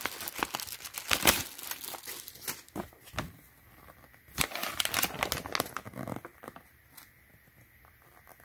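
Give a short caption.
Plastic packaging crinkling and rustling as it is handled and unwrapped.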